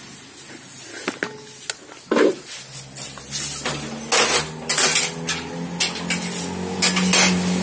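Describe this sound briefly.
Metal-on-metal clatter and sharp, irregular knocks: hand tools handled in a metal tray, and an impact screwdriver struck to drive the camshaft and rocker-arm-pin retainer screw into a Suzuki Hayate cylinder head.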